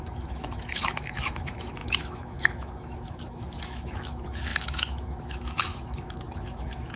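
A small dog crunching and chewing a raw carrot, with irregular bites and one louder snap a little under two and a half seconds in.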